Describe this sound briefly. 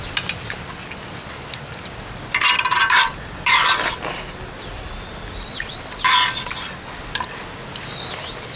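Eating sounds: a string of short slurps and chewing noises with spoon and dish clinks, over a steady low rumble.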